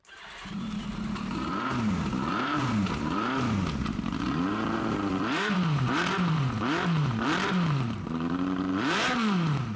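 Yamaha R1's inline-four engine with a Yoshimura slip-on exhaust, running and being blipped repeatedly: about six or seven quick revs, each rising and falling in pitch, then dropping back to an uneven idle about nine and a half seconds in.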